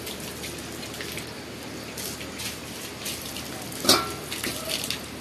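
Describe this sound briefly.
Water splashing and dripping as a stainless steel plate is rinsed at an outdoor pipe.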